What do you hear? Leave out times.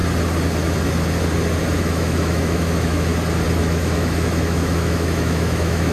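Steady low drone of a DHC-6 Twin Otter's twin turboprop engines and propellers, heard from inside the cabin in flight.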